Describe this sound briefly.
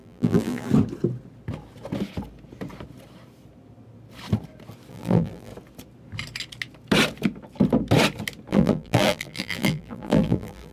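Cardboard shipping case being torn open and its sealed hobby boxes taken out and handled: irregular tearing and rustling of cardboard and tape, with sharp knocks as boxes are set down.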